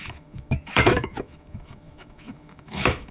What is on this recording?
Slicing and chopping onions on a wooden board with a stainless steel knife
Recorded with Zoom H4N , unprocessed
board, chop, chopping, cooking, food, kitchen, knife, onion, slice, slicing, vetegales, wood